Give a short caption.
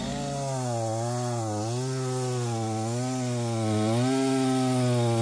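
Stihl chainsaw cutting through a tree trunk at its base.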